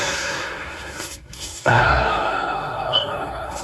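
A man sighing: two breathy exhales, the second starting suddenly just before halfway through and stronger, then trailing off slowly.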